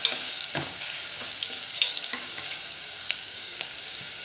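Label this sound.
frying onions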